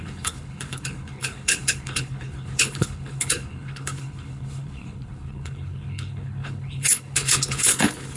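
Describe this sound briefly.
Metal bracket and fasteners being handled and fitted under a car's front end.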